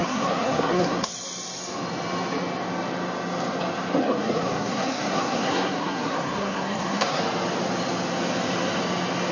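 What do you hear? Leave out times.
Mazak Flex-1 robot loader working a CNC lathe.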